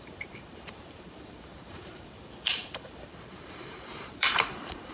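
Small steel lifter parts and shims clicking together as they are handled and fitted, for a BMW M52 hydraulic-to-solid lifter conversion. A few faint ticks come first, then two sharp clicks under two seconds apart, each followed by a lighter tick, and another click near the end.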